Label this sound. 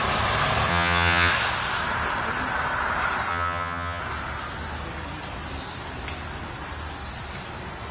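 insect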